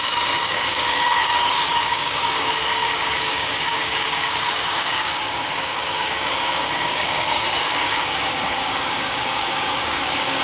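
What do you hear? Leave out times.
Band saw mill running steadily as it rips through a large red-heartwood log.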